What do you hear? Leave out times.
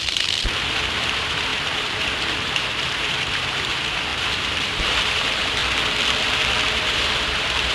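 Steady hiss with scattered crackles and clicks and a faint hum underneath: the surface noise of an old film soundtrack.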